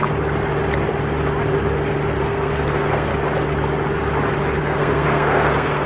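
A ferry's engines and machinery running, heard on board: a steady low drone with a constant higher tone above it.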